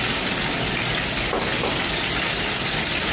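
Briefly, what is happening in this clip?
Battered chicken wings deep-frying in hot oil: a steady sizzle.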